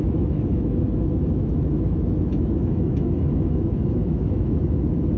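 Cabin noise of an Airbus A320-family twin-jet airliner in flight, heard from a window seat: the jet engines and the rush of air over the fuselage make a steady low roar that does not change.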